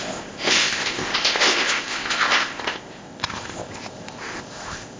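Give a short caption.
Handling noise.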